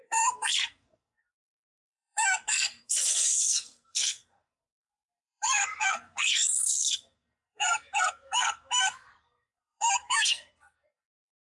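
Baby macaque giving a run of shrill, squealing calls in quick clusters of two to four, with two longer, harsher screams about two and a half seconds in and again near the middle.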